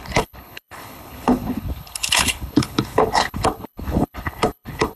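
Splitting maul with a new ash handle striking and splitting firewood on a chopping block: a dozen or so sharp, irregular wooden knocks and cracks as the logs are split and the pieces are handled.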